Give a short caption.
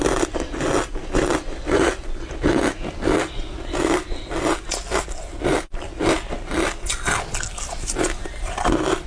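Close-miked biting, crunching and chewing of frozen, ice-like chunks coated in green powder.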